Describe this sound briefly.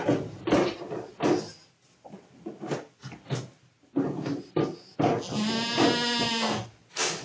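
Adult goat bleating: three long, loud calls.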